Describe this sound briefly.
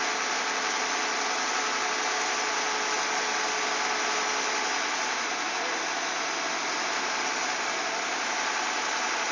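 Truck-mounted hydraulic crane's engine running steadily to drive the boom, a loud constant mechanical noise with a faint steady whine in it.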